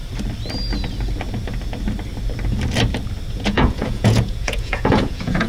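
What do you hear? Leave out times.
A series of short knocks and clicks over a faint low rumble.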